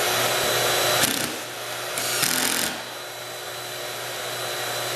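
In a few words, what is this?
electric motor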